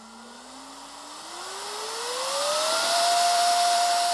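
Small blower fan pushing air through a hose and a resin-printed air-amplifier nozzle as it spins up. Its whine rises steadily in pitch for about three seconds and then holds, over a growing rush of air.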